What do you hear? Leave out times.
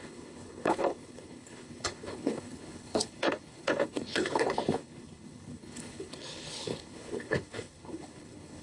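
Water sloshing and splashing as a landing net is dipped into calm sea and lifted out with a squid in it.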